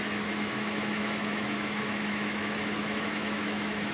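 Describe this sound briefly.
Steady mechanical hum at one low pitch with a soft hiss, as from a household appliance or fan running in the room. Faint swishes of a deshedding brush drawn through a dog's coat come and go over it.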